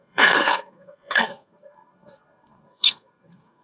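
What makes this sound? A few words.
spoons on plate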